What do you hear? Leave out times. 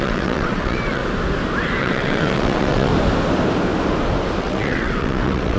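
Ocean surf breaking on a sandy beach: a steady, continuous wash of waves, with wind buffeting the microphone.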